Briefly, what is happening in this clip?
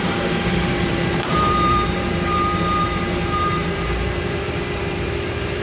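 Haas ST-15Y CNC lathe humming steadily with its spindle stopped.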